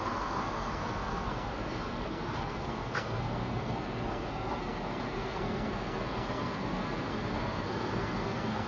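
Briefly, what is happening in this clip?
A convoy of heavy trucks driving past, a steady mix of engines and tyres on the road.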